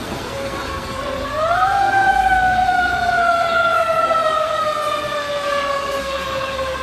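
Fire engine siren winding up about half a second in, then falling slowly in pitch and fading as the truck drives away.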